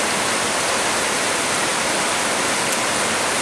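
Heavy typhoon rain pouring down as a steady, even hiss, cutting off suddenly near the end.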